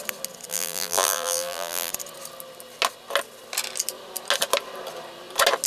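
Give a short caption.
Irregular clicks, clinks and short rattles of small metal parts as a guitar fuzz pedal's painted metal enclosure, steel bracket and jacks are handled and fitted back together.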